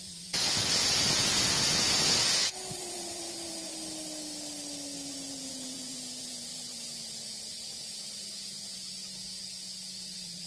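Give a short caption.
Hand-held fidget spinner whirring, its pitch falling steadily as it slows.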